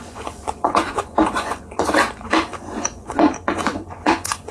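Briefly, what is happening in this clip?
Close-miked chewing of braised kimchi and rice: a string of irregular wet bites and crunches.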